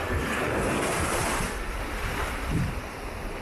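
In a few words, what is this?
ocean waves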